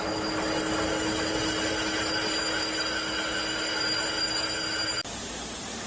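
CNC lathe boring bar cutting steel inside a saver sub's threaded box end on a final pass: a steady metal-cutting sound with several held ringing tones. It cuts off abruptly about five seconds in, leaving a quieter, even hiss.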